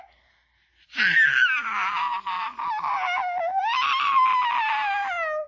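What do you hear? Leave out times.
A child's wordless, play-acted wailing for a toy character: one long, wavering, high-pitched wail that trails off downward.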